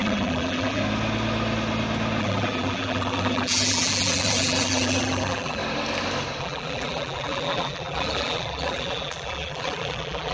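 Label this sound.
logging truck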